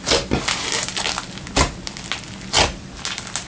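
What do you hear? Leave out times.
Fingers squishing, poking and stretching a thick blue cloud cream slime. It gives a steady run of small, irregular crackles and pops.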